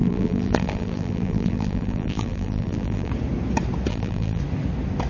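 Tennis ball being hit back and forth in a practice rally on a hard court: several sharp racket strikes and bounces a second or two apart, over a steady low background rumble.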